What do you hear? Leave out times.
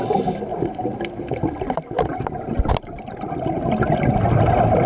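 Scuba diver breathing through a regulator, muffled through the camera's waterproof housing.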